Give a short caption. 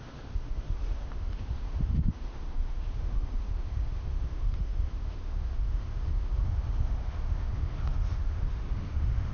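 Wind buffeting the microphone.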